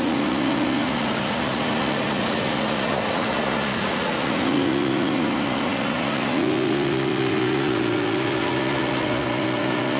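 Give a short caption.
Zontes G155's single-cylinder four-stroke engine running under the rider's throttle on a winding road. It pulls harder and eases off several times, the note stepping up and dropping back through the bends, over a steady rush of wind.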